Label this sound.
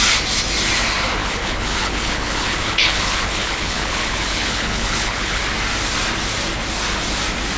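writing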